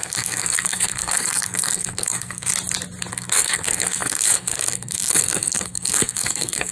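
Glossy plastic wrapper of a Panini Select basketball hanger pack crinkling and tearing as it is ripped open by hand, with dense, irregular crackles that are loudest in the middle stretch.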